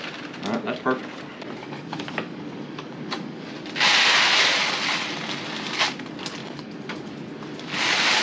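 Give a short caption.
Dry beans and rice poured from plastic bags into a Mylar food-storage bag.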